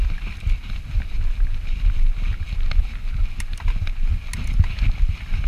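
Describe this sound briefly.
Wind rumbling on a chest-mounted action camera's microphone as a 2017 Yeti SB5 full-suspension mountain bike rolls over a rocky dirt singletrack. Scattered clicks and rattles come from the tyres on gravel and from the bike's parts.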